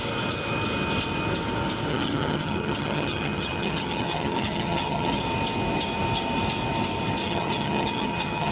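Chocolate enrobing machine running with its wire-mesh conveyor and cooling-tunnel belt: a steady mechanical run with a steady whine and a fast, even ticking, about three ticks a second.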